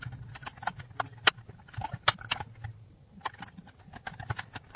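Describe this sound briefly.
Plastic jigsaw pieces of a Ravensburger 3D puzzle ball clicking and tapping as they are handled and pressed into place, in quiet scattered clicks at an uneven pace.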